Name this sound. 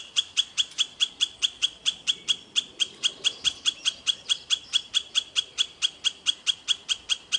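chirping call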